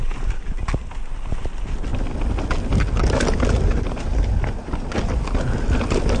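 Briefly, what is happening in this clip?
Mountain bike descending a rough dirt trail: steady wind buffeting on the camera microphone over the rolling tyres.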